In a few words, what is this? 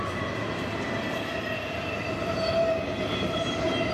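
freight train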